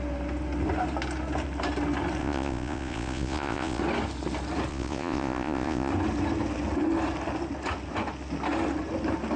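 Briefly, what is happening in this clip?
Tracked hydraulic excavator working: its diesel engine runs steadily while the bucket scrapes and knocks against boulders and loose stone.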